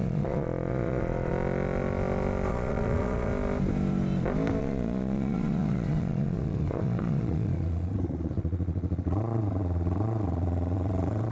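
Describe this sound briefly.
Yamaha R3's parallel-twin engine under way, its pitch climbing through the gears and dropping sharply at each upshift.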